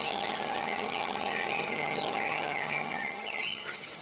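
Dore Westbury milling machine running with its end mill cutting an aluminium block: a steady hum that stops about three and a half seconds in. Small birds chirp throughout.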